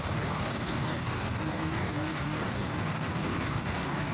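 Steady low rumble with an even hiss over it, the background din of a roadside egg stall: the gas burner under a large iron tawa of scrambling eggs, with road traffic behind.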